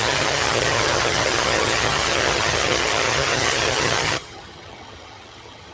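Steady rushing outdoor noise with a low rumble beneath it, cutting off abruptly about four and a half seconds in to a much quieter, faint hiss.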